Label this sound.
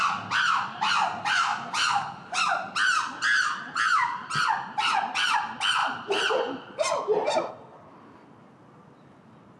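chimpanzee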